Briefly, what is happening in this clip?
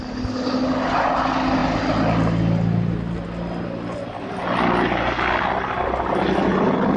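Agusta A129 Mangusta attack helicopter flying an aerobatic display, its rotor and twin turbine engines running.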